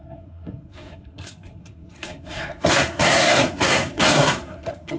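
A drywall screw being driven through a plastic conduit strap into a wooden ceiling joist, in three short loud bursts starting nearly three seconds in, after a few light clicks.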